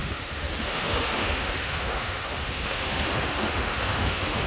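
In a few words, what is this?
lake waves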